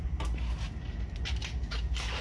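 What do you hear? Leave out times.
Clinks and rattles of a metal wire grilling rack being handled on the grill.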